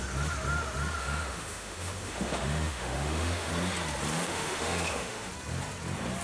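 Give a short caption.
Off-road 4x4 pickup engine revving hard and unevenly under load while climbing, its pitch rising and falling with the throttle, with a few sharp cracks over it.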